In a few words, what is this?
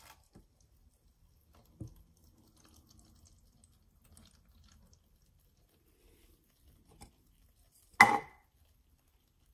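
pouring drink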